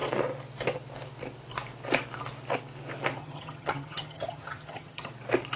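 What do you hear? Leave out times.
Close-miked chewing and biting of crispy soy-glazed fried chicken, a dense run of irregular crisp crunches with wet chewing between them. A faint steady low hum runs underneath.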